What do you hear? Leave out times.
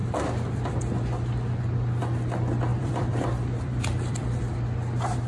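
A knife and a bone-in beef rib rack knocking on a plastic cutting board while the rack is cut into tomahawk steaks and turned over: a handful of short, sharp thumps.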